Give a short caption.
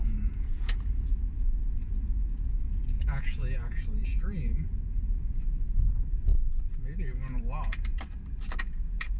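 Steady low road rumble inside a car's cabin while driving. A person talks at times in the first part, with scattered small clicks and rattles.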